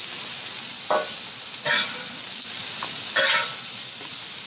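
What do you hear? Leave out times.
Chicken strips and sliced bell peppers sizzling on the hot steel cooktop of a Pit Boss gas griddle.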